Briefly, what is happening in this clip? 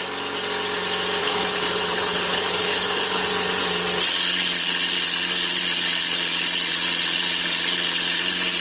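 Lamborghini Aventador SV's V12 starting up through a catless Fi Exhaust full system.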